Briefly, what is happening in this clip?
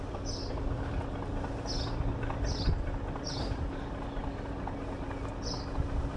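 An engine running steadily, a low rumble with a constant hum.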